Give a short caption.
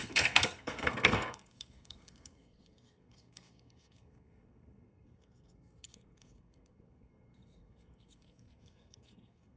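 Die-cast toy cars handled in the fingers: plastic and metal rubbing and clicking.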